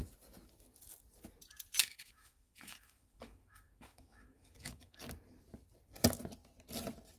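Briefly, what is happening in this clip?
Packing tape being slit with a box cutter and torn off a cardboard box, with scattered sharp clicks, scrapes and tearing as the box is handled and its flaps pulled open.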